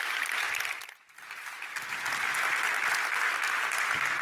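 Audience applauding, a dense patter of many hands clapping that breaks off briefly about a second in and then picks up again, steady to the end.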